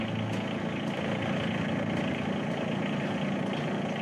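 Yanmar SC2450 compact tractor's diesel engine idling steadily.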